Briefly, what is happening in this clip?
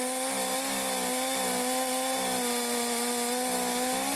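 Vintage two-stroke chainsaw running at high revs while cutting through a thick log. The engine note sags and picks up again several times as the chain bites into the wood and eases off.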